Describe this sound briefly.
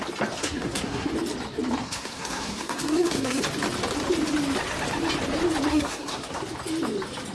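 A flock of racing pigeons cooing in a loft, their warbling calls repeating over one another without a break, with wings flapping now and then.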